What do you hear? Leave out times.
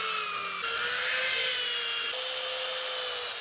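Rusty steel being abraded in a bench vise.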